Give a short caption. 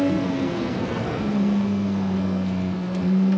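Lotus Exige 430 Cup's supercharged 3.5-litre V6 driven hard on track, its note climbing steadily through the revs in long pulls and dropping sharply several times at gear changes and lifts, over a steady rushing noise.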